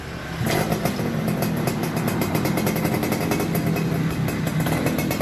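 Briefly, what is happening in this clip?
Yamaha Force 1 110cc two-stroke motorcycle engine running through a chrome standard-racing aftermarket exhaust.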